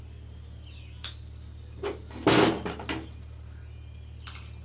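Metal parts of a small homemade turbojet engine being handled and fitted together by hand on a wooden table: a few knocks and clinks, the loudest a short clattering knock about two and a half seconds in.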